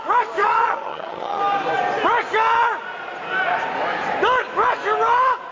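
Spectators shouting at a cage fight: a string of short, loud, high-pitched yells over steady background arena noise.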